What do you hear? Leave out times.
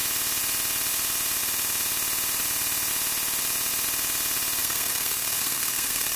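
Steady, unchanging hiss like static or white noise, brightest in the treble, with no breaks or events.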